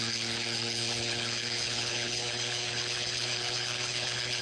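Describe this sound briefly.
80cc motorized bicycle engine running under way at a steady cruising speed, its pitch creeping slowly upward.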